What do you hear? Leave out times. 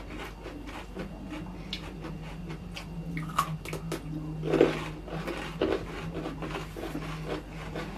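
Eating from metal plates: a spoon and fingers clink and scrape against the plates, giving many scattered short clicks.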